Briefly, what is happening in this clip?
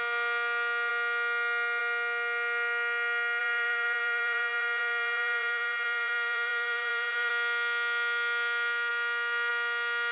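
ACA Cyclone dual-tone outdoor warning siren, running with its top lid missing, sounding a loud, steady two-note chord at full speed.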